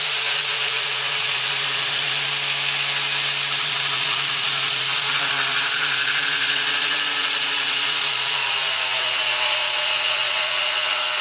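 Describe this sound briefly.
A few light clicks and taps of tools being positioned.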